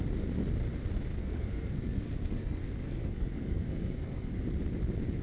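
Loud, steady wind rumble on a motorcycle's microphone at freeway speed in a strong crosswind.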